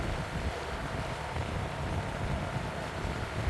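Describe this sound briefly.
Wind rushing and buffeting over the microphone of a moving motorcycle, with the motorcycle's engine running steadily underneath.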